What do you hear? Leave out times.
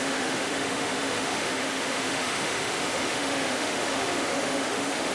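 Steady rushing cockpit noise heard inside a jet fighter's canopy, airflow and air-conditioning hiss with a faint steady hum under it, unchanging throughout.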